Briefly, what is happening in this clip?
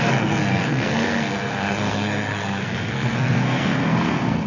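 Several demolition-derby compact cars' engines revving hard together, their pitches rising and falling over and over as the cars accelerate and ram one another.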